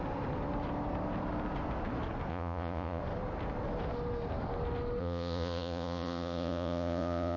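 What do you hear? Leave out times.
Straight-piped Lamborghini Aventador Ultimae V12 exhaust accelerating hard, heard from a car following behind. Its pitch climbs in several long pulls.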